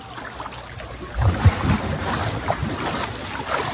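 Water splashing and sloshing against an African elephant's body as she moves in the water close by. It starts about one and a half seconds in, with a few low thumps at the onset.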